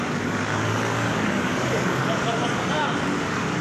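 Busy intersection traffic: cars and motorcycles driving through, with a steady wash of engine and road noise and a low engine hum in the first half.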